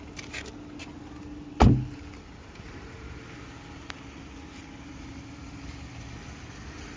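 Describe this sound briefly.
Chrysler 300's 3.6-litre V6 idling steadily.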